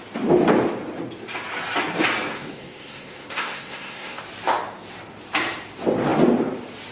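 A run of short sliding, scraping knocks, about six spread over several seconds, the loudest just under half a second in.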